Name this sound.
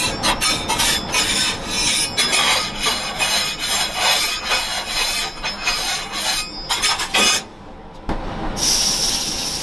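frying meat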